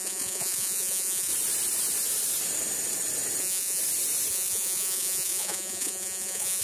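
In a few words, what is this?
paper machine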